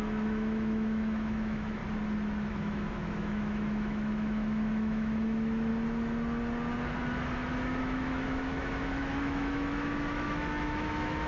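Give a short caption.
Lotus Exige engine running under light throttle.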